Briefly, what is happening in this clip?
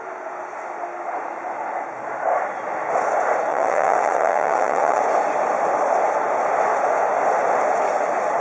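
Electric commuter trains on the tracks below.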